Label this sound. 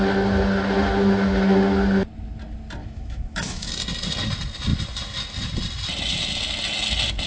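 arc welder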